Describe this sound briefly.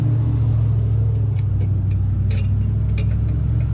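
Light metallic clicks and clinks of pliers working a governor spring and its linkage wire on a small engine's carburetor linkage.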